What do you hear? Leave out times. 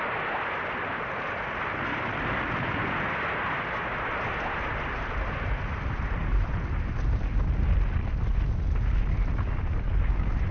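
Avalanche.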